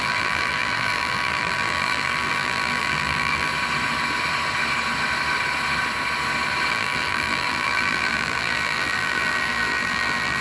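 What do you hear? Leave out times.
RC-airplane brushless outrunner motor whining as it spins.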